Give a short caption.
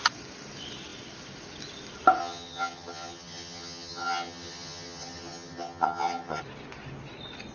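Green chillies sizzling in hot oil in a non-stick frying pan.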